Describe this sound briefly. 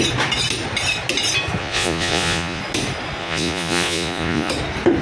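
Butcher's knife and cleaver at work: clinks of the blade against a steel honing rod, and chops into meat on a wooden chopping block. Together they make a rapid, uneven series of sharp knocks and clinks.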